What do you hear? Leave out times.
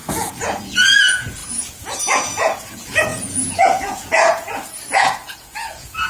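Caucasian Shepherd Dog puppies yapping while they play-fight.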